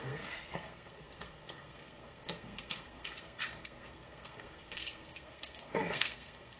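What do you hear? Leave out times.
Snow crab legs and shrimp shells being cracked and picked apart by hand: quiet, scattered clicks and crackles.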